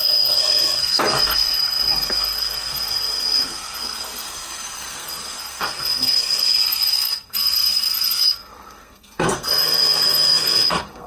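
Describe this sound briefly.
Mechanical twin-bell alarm clock ticking steadily.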